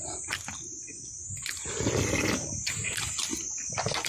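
Steady high-pitched insect drone, with scattered sharp clicks and taps over it.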